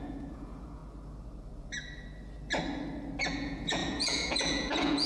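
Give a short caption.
Peregrine falcons giving pair-bonding ee-chup calls during a bowing display.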